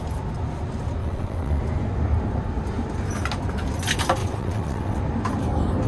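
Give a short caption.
Low steady rumble of the Sunrise Izumo sleeper train (a JR 285 series electric train) running, heard inside the carriage.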